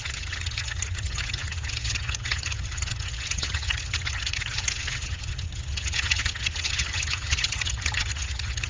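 Skis hissing through deep powder snow, with wind rumbling on the camera's microphone.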